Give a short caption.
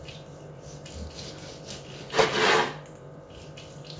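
Carving knife sawing slices off a roast pork shoulder on a wooden chopping board.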